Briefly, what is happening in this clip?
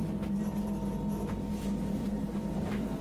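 Electric rack-railway train of the Wengernalpbahn running, heard from inside the carriage: a steady motor and gear hum with a low drone and a few faint high steady tones, with occasional light clicks and rattles.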